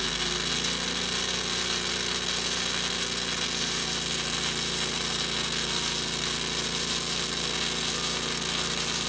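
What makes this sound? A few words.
welding arc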